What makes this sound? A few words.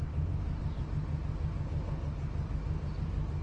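boat engine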